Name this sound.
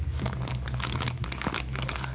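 bag rustling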